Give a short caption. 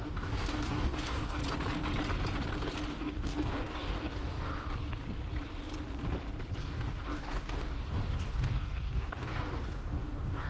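Mountain bike descending a dirt trail: wind rushing over the microphone and tyres rumbling, with frequent rattles and clatter from the bike over bumps and a steady hum underneath.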